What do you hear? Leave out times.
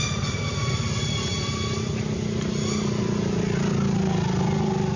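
Steady rumble of motor traffic running nearby.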